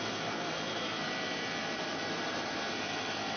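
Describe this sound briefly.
Belt-driven abrasive polishing wheel running with an aluminium cooker body pressed against it: a continuous grinding noise over a steady low machine hum.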